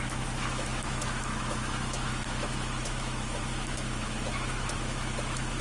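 Narrow-gauge steam locomotive working hard as it hauls its train uphill, its exhaust beating at a few beats a second over a steady low rumble.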